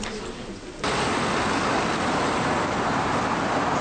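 Steady city street traffic noise, starting suddenly about half a second in after a quieter moment.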